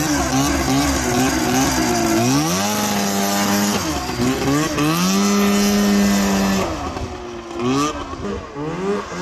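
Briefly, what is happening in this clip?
Custom racing lawnmower's 488 two-stroke twin engine revving hard and repeatedly, the pitch sweeping up under throttle and dropping as it backs off.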